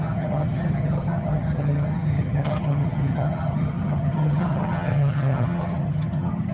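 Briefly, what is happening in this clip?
Rally car engine running with a steady low drone.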